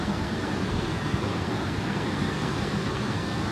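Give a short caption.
Floodwater spilling through open dam floodgates and churning in the swollen river below: a steady rush of white water.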